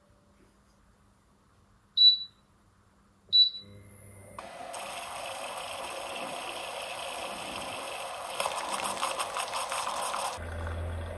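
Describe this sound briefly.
Moka pot set down on an electric hot plate with a knock.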